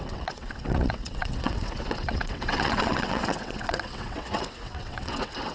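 Canyon Strive enduro mountain bike riding down a rocky forest trail: tyres crunching over dirt and stones, with a stream of small clicks and knocks from the bike rattling over rough ground. The noise swells into a louder rush about three seconds in.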